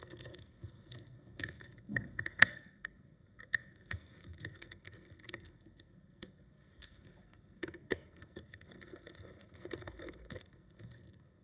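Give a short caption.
Small screwdriver working out the screws that hold a hard disk drive's spindle motor: scattered light clicks and scrapes.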